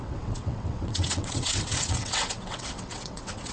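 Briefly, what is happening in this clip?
Foil wrappers of Topps Chrome trading-card packs being torn open one after another.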